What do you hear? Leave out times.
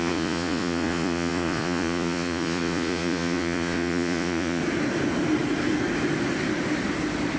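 Commercial gas wok range burners burning at full flame with a loud, steady, even rush.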